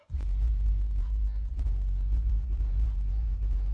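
12-inch subwoofer in a slot-ported box tuned to 34 Hz playing loud, deep bass, which cuts in again just after a brief silence at the very start.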